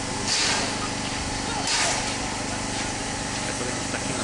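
FS 880 steam tank locomotive standing while being watered: a steady mechanical drone with two short, sharp bursts of steam hiss about a second and a half apart.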